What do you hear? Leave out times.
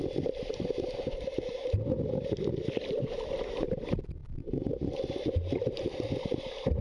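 Muffled underwater water noise picked up by a camera held below the surface: a dense low rushing wash full of fine crackles and scrapes.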